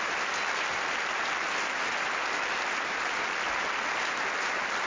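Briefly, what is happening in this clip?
Large concert-hall audience applauding.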